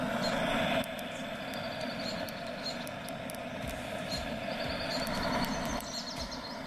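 Handheld butane gas torch burning with a steady rushing hiss, its flame aimed into a stove's firebox to light split firewood. Louder at first, it eases about a second in and swells again near the end.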